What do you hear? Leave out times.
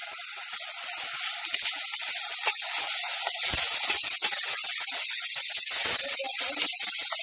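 Diced onion sizzling in olive oil in a stainless steel pot: a steady frying hiss full of crackles, the onion being fried until golden.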